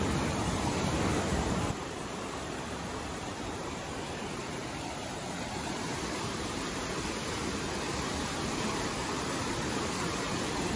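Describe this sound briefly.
Steady rushing of a waterfall and its river rapids running in flood, the water very strong.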